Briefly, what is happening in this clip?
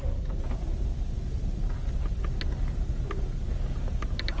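Low steady rumble of a cinema auditorium.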